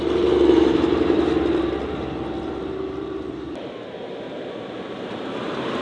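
Eight-wheeled armoured vehicle's engine and tyres driving by on a dirt road, loudest about half a second in, then fading. About three and a half seconds in, the sound changes to a lighter military vehicle driving along.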